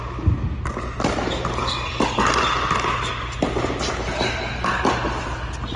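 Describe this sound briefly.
Indoor tennis rally: sharp pops of racket strikes and ball bounces on a hard court, echoing in a large hall, with footsteps scuffing between shots.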